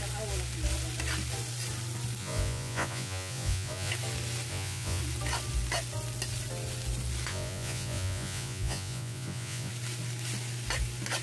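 Fried rice sizzling in a wok while a metal spatula stirs and tosses it, scraping and clinking against the pan at irregular intervals, over a steady low hum.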